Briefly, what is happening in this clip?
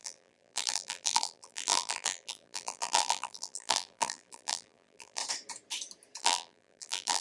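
Typing on an Apple aluminium wireless keyboard with low-profile scissor-switch keys: quick, light keystroke clicks in runs.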